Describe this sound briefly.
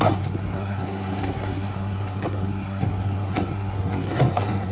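Mack rear-loader garbage truck's diesel engine running at a steady speed with a low hum, while trash cans are banged against the McNeilus hopper and emptied, giving a series of scattered knocks and thuds.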